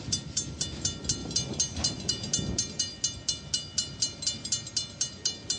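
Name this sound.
crossing bell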